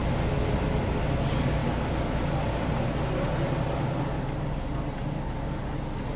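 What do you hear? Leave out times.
Steady low mechanical rumble and hum.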